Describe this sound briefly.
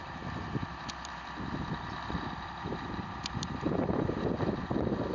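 Diesel crawler dozer running as it pushes a brush pile.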